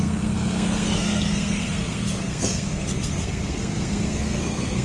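Heavy diesel truck engines running at low revs, with a steady drone that eases off about two seconds in. A few short hisses come around the middle.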